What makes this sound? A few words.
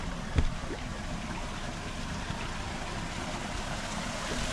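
running water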